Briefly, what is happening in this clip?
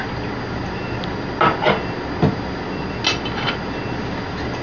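Liqueur dribbling out of a steel bar jigger during a cocktail build, with a few sharp metal clinks of the jigger and shaker.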